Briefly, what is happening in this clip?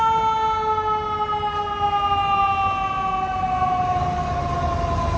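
FDNY fire truck sirens wailing, each long tone sliding slowly down in pitch.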